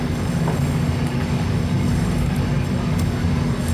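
Steady low machine-like hum with a constant low tone under it, and a few light metal clicks, the clearest just after the start: tongs and gloved hands working fried chicken pieces on a steel wire rack.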